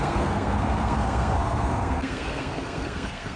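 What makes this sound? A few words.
street ambience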